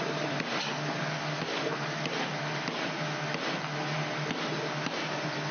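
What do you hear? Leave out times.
Steady low hum and rushing noise of kitchen machinery, such as an exhaust hood fan or gas burners, with faint light knocks from a knife working through raw fish on a plastic cutting board.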